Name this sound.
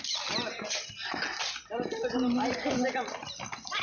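voices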